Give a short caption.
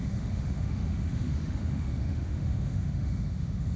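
Jet aircraft engine noise.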